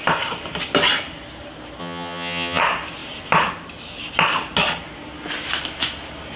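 Chef's knife cutting cherry tomatoes on a wooden chopping board: about six sharp, irregular knocks of the blade on the board, with lighter taps near the end as the tomato halves go into a stainless steel bowl.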